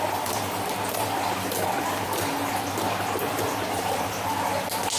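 Hands squeezing and poking slime, making wet squelches and sharp little clicking pops of trapped air, about one every half second. The loudest pop comes near the end.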